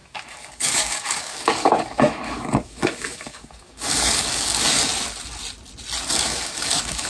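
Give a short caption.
A plastic shopping bag rustling and crinkling in stretches as items are pulled out of it.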